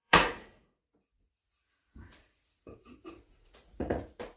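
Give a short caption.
Heavy wooden blows from a table leg thumped down onto the rust-seized piston of a Kohler CH18 V-twin, to break it free in the bore and set the rings.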